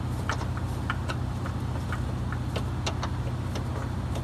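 A steady low mechanical hum, with scattered light metallic clicks as a bolt on the engine mount is turned in by hand.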